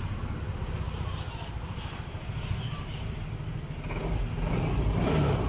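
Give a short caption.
Yamaha Mio Soul GT scooter's single-cylinder fuel-injected engine running on the stand while its fuel pressure is tested, the gauge showing a normal pressure of about 40 psi.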